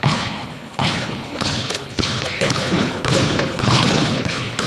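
Basketballs bouncing on a gym floor as children dribble: sharp, uneven thuds about one to two a second, each ringing out in the hall.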